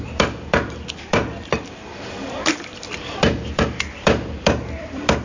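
Butcher's cleaver chopping goat meat on a wooden chopping block: a run of sharp chops, about two a second, with a short break a little before halfway.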